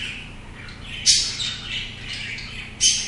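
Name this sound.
cockatiel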